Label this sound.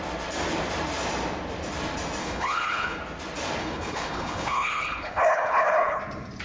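dog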